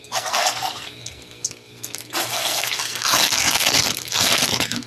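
Plastic packaging crinkling and rustling as it is handled, in several bursts, the longest from about two and a half seconds in to about four and a half seconds in.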